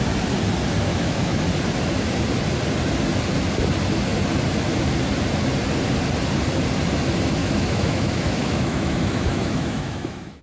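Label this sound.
waterfall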